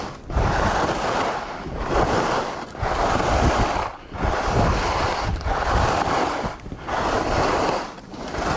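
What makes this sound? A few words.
skis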